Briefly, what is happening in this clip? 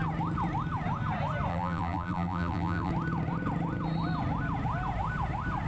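A siren sounding a fast up-and-down warble, over the steady rumble of vehicle engines.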